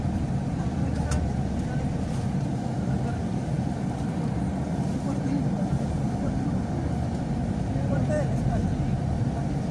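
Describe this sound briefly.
Steady low rumble of a motor vehicle engine running, with street traffic noise and a few small knocks.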